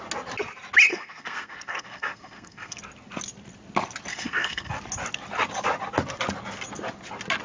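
A dog panting, with scattered small clicks and snuffles, and one short, sharp, high sound about half a second in that is the loudest thing heard.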